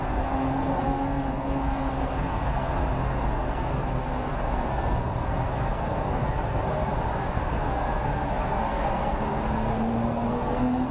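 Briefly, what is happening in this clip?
BMW 135i's turbocharged straight-six through its performance exhaust, heard from inside the cabin while driving through a road tunnel. A steady drone of engine and tyre noise, with the engine note rising in pitch several times.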